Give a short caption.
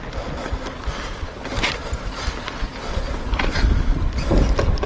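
Mountain bike ridden over a dirt and gravel forest trail, heard from a handlebar-mounted camera: tyre crunch on the ground with scattered clicks and rattles from the bike.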